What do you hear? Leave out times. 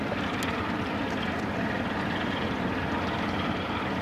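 Steady, unbroken drone of the car ferry Suzuran's engines and machinery, heard across the water as the ship gets under way.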